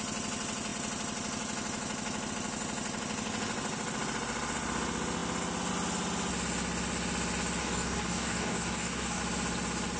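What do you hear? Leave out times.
Motor of an outrigger boat (bangka) running steadily under way.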